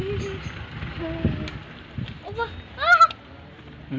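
A cat gives one short, loud meow about three seconds in, the pitch rising and then falling.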